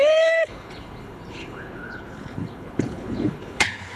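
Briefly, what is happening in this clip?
Freestyle scooter wheels rolling over concrete, with several sharp clacks of deck and wheel impacts from landings.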